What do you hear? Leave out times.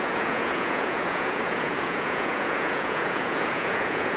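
Concert-hall audience applauding steadily.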